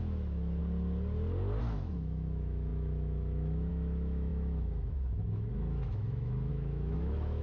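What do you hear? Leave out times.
Side-by-side UTV engine running on the trail, its pitch rising and falling with the throttle.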